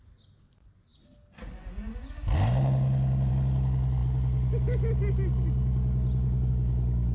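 A car engine starting: a short stretch of cranking noise, then it catches about two and a half seconds in and settles into a steady, even idle hum, which cuts off suddenly near the end.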